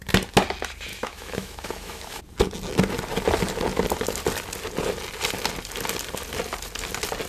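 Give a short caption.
Blocks of pink gym chalk crushed and crumbled in bare hands: dense crunching and crackling as the blocks give way, with short pauses between squeezes.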